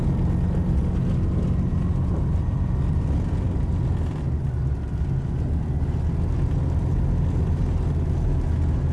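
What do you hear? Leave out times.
Light aircraft's piston engine and propeller running at low power while taxiing on a grass airstrip, heard from inside the cockpit as a loud, steady drone.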